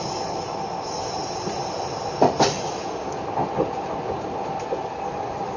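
Odakyu electric express train running along the track, heard from inside the front car: a steady running rumble, with a sharp double knock of wheels crossing the rail about two seconds in and two lighter knocks about a second later.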